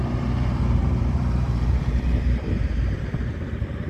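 Road train's locomotive engine running as it drives past, a steady low hum that fades a little past halfway through, then the towed carriages rolling by.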